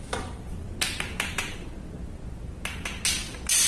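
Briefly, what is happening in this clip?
Toy plastic fruit and vegetables cut apart with a toy wooden knife on a plastic cutting board: irregular clusters of sharp clicks, taps and short scrapes as the knife strikes and the pieces separate and are set down.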